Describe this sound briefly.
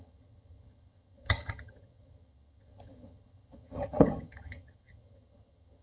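An aluminium energy-drink can and a drinking glass handled on a table.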